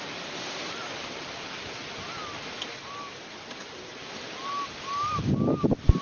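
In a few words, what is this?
outdoor ambience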